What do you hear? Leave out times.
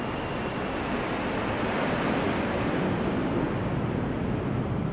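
Loud rushing roar of an aircraft passing overhead.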